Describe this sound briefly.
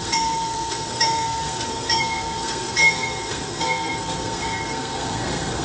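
Pacific National diesel freight locomotives passing slowly at close range, engines running.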